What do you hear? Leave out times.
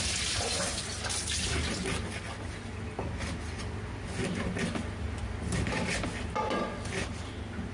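Kitchen knife slicing grass carp fillet and knocking on a plastic cutting board in irregular strokes, over a low steady hum.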